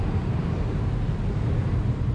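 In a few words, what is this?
road traffic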